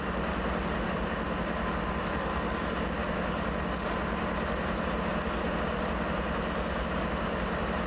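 Freight train's diesel locomotive engine running steadily, a low, even drone with a constant noisy wash over it.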